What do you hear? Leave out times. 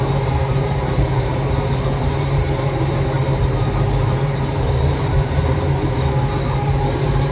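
Steady low mechanical hum with a few faint held tones above it.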